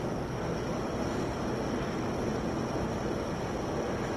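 Maxon tuck-away lift gate's hydraulic power unit running steadily while the control button is held and the folded platform is lowered.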